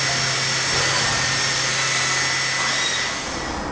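CNC machining centre face-milling an aluminium cylinder head: a steady whirring hiss of the spindle and cutter, with a few steady tones in it. Right at the end the sound turns suddenly muffled.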